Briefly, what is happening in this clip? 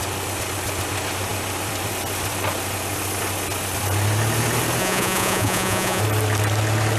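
Massey tractor engine running steadily.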